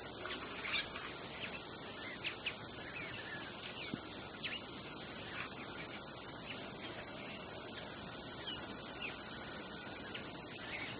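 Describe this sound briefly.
Steady, high-pitched insect chorus from the surrounding desert scrub.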